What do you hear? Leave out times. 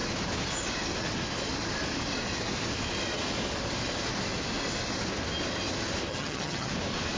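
BNSF intermodal freight train's double-stack container and trailer cars rolling past, their steel wheels running steadily and loudly on the rails.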